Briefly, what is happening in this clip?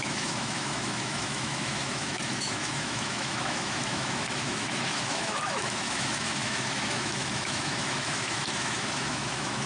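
Hotteok (filled sweet dough pancakes) sizzling steadily in a shallow tray of hot frying oil, with a few light clicks and one sharper click late on.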